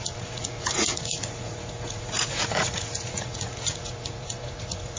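Light, scattered metallic clicks and taps from hands working the choke and linkage parts of a Carter AFB carburetor, with one sharper click about two seconds in.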